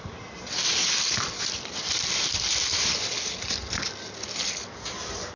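Dry rustling and crinkling of papery onion skins as a heap of onions is handled, lasting about three and a half seconds from half a second in, with two light knocks of onions bumping together.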